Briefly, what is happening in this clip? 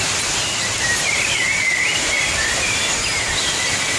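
Small birds chirping in frequent short twittering phrases, over a faint steady background hiss.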